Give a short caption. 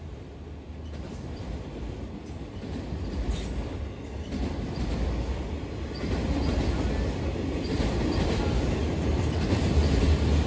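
Freight train of autorack cars rolling past at speed: a steady low rumble with the clickety-clack of steel wheels over the rail joints.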